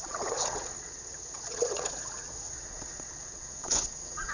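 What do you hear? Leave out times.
Steady high-pitched chirring of night insects, crickets.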